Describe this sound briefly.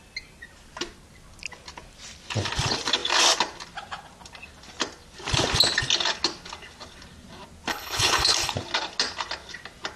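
Gorenje Muta two-wheel tractor's engine being pull-started from cold.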